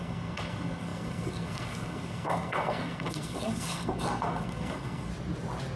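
Restaurant background: a steady low hum with faint voices in the room and a few sharp clatters, the loudest two close together near the middle.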